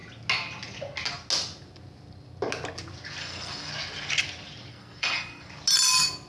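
An egg is cracked open into a plastic bowl of sugar, with a few sharp taps and clinks and the egg dropping in. About six and a half seconds in, an electric hand mixer starts up loudly, beating the eggs and sugar.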